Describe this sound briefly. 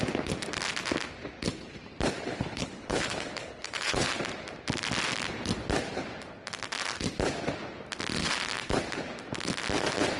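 A Pinto 'Sydney' compound firework cake (188 shots, 25–30 mm calibre) firing shot after shot.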